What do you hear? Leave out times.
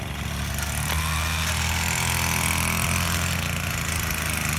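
Petrol brush cutter engine running at cutting speed while it trims grass.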